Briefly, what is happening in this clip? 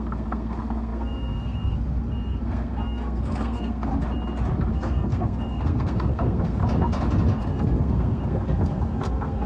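Heavy-equipment backup alarm beeping as a machine reverses.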